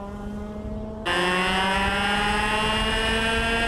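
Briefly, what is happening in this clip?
Onboard sound of a two-stroke racing kart engine at racing speed, its pitch climbing along the straights and dropping as it slows for corners, several times over.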